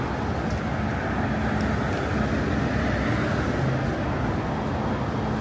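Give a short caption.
Road traffic on a city boulevard: a steady wash of passing cars and tyre noise under a low engine hum.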